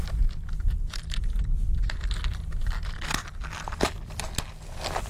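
Small clear plastic compartment tackle box being handled: many sharp clicks, taps and scrapes of the plastic, then rustling as a hand rummages in a fabric waist bag near the end, over a steady low rumble.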